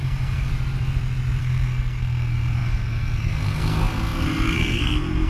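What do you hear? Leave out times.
Honda CG125's single-cylinder four-stroke engine running under way, over a steady rush of wind.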